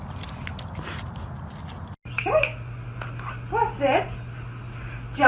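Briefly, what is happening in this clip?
A puppy's paws splashing and squelching through mud and shallow puddle water, a dense run of small wet splashes.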